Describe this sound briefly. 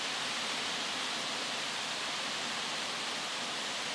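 Heavy rain pouring down outside an open window, a steady rushing hiss.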